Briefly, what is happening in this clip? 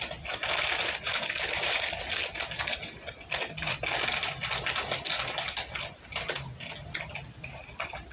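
Eating sounds at a table.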